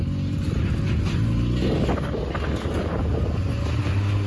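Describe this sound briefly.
Motorcycle engine running at low speed, its pitch rising and falling a few times with the throttle.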